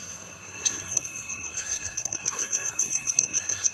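A cricket chirping faintly in quick, even high pulses, about eight a second, starting about a second in, over a thin steady high whine.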